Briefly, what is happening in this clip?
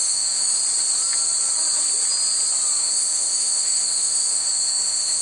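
Steady high-pitched drone of insects at dusk, with faint scattered tinkles of glass wind chimes (fūrin) stirring in the breeze.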